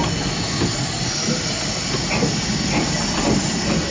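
BR Standard Class 4MT steam tank locomotive hissing steam over a low rumble; the hiss gets louder and brighter about a second in.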